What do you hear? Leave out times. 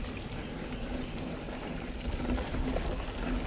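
Santa Cruz Chameleon mountain bike rolling along a dirt trail.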